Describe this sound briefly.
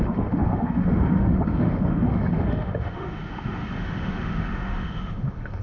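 Scuba diver breathing through a regulator underwater.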